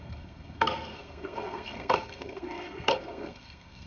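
Metal spoon stirring and scraping food in a cooking pot, knocking against the pot three times with short ringing clinks, while the food fries.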